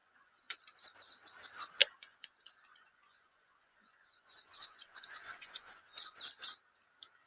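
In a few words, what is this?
bird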